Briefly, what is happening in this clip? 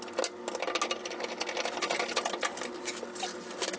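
Scattered small clicks, taps and rattles of metal frame parts and fittings being handled during flat-pack assembly of an IKEA VITTSJÖ laptop table, over a steady faint hum.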